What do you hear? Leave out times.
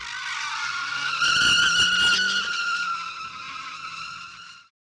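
Car sounds: rattling clicks like jangling keys.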